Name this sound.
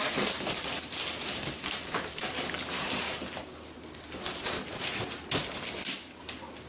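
wrapping paper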